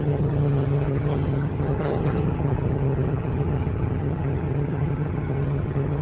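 1984 Dover hydraulic elevator cab with its door sliding shut, a thump about one and a half seconds in, then a steady hum over a low rumble as the car runs.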